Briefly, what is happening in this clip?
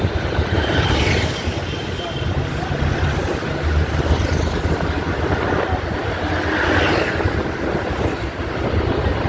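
Steady low engine and road rumble of a moving bus, heard from on board.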